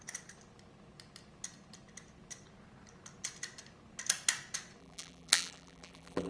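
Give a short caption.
Hard plastic Lego pieces clicking and snapping together as a propeller thruster is pressed onto a small submarine model.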